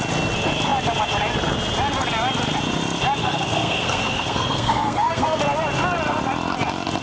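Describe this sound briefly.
Loud, continuous shouted race commentary from a voice over steady vehicle running noise.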